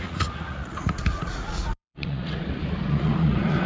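Outdoor ambience with murmured background voices and a few light knocks, with the sound cutting out completely for a moment about halfway through.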